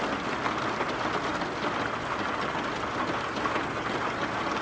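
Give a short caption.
Steady, faint rain: an even hiss with scattered ticks of single drops.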